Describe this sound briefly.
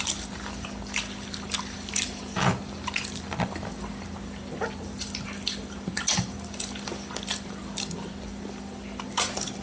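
Close-miked eating sounds of two people eating rice and chicken curry by hand: chewing, biting and lip-smacking, with many short wet mouth clicks and smacks over a steady low hum.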